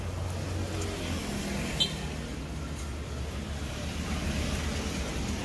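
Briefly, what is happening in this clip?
Road traffic: vehicle engines running and passing close by in a steady low rumble.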